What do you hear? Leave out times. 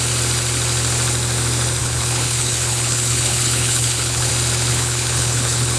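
Grizzly belt sander/grinder running with a steady hum while a dull steel double-bevel broadhead is ground against its worn 220-grit belt, the edge hissing on the abrasive as it is sharpened.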